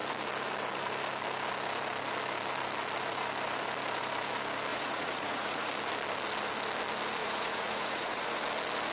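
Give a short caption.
Motorcycle engine running steadily at cruising speed, heard from a camera mounted on the bike, under a steady rush of wind and road noise.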